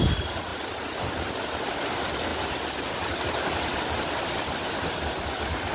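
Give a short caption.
Torrential rain falling steadily, with gusty wind buffeting the microphone in a low rumble that rises and falls.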